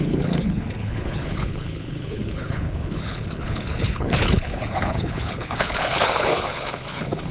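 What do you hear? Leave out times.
Wind buffeting the camera microphone on a mountain bike as it rolls along a dirt trail, with the tyres on dirt and scattered knocks and rattles from the bike over bumps.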